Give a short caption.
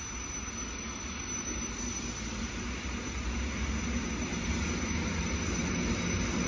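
Electric commuter train of SKM Trójmiasto running in along the platform.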